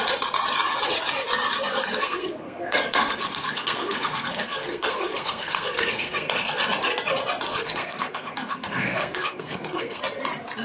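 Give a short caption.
Metal spoon beating eggs in a bowl.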